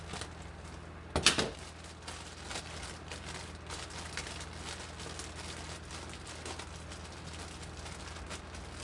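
Plastic baggie crinkling and rustling as it is handled and opened, with one loud crackle about a second in.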